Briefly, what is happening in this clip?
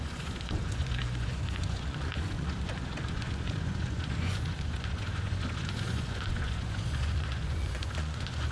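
Trike rolling along a gravel trail: a steady low rumble with a fine, continuous crackle of tyres on grit.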